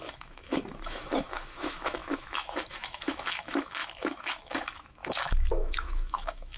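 Close-miked chewing of a spoonful of food: wet mouth sounds with many sharp, irregular clicks as the mouthful is worked.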